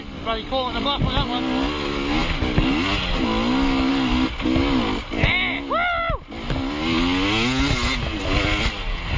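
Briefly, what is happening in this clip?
KTM dirt bike engine revving up and down under changing throttle on a rough trail.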